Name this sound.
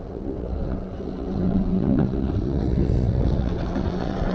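jet ski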